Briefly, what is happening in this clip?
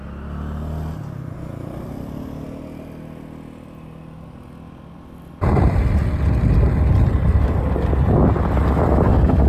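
Motorbike running on the road, a loud steady engine note.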